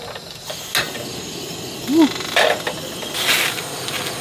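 Portable camping gas stove being handled while an empty gas canister is swapped for a spare: one sharp metallic click about a second in, then a short squeak and a few softer clicks and rustles.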